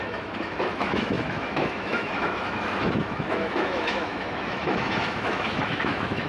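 Karakoram Express passenger coaches rolling past as the train pulls out, a steady rumble broken by irregular sharp knocks from the wheels on the track.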